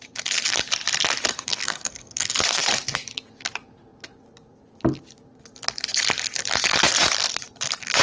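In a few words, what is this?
foil wrapper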